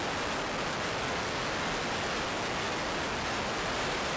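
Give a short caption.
Steady, even hiss of static from an analog FPV video receiver's audio channel, with no motor sound.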